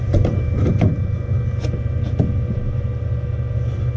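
Steady low hum with faint high whines from a powered-on Flashforge Dreamer NX 3D printer and its fans. Several light clicks and knocks in the first two or three seconds come from handling.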